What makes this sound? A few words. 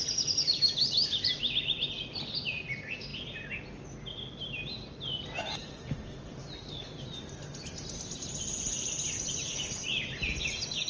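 bird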